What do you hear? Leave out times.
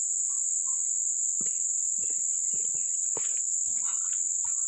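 White-breasted waterhen (ruak-ruak) calling.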